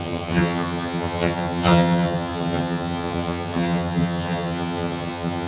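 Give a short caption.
Rushing river water.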